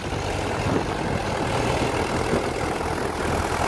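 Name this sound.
tractor engine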